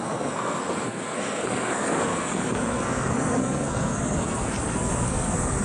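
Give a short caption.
A JR Kyushu 787-series electric limited-express train running past. Its wheels clatter over rail joints and points.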